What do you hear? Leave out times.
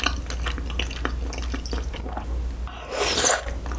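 Close-miked eating sounds: flat glass noodles and rice cakes in a creamy rosé sauce being slurped and chewed, with many small wet clicks and smacks.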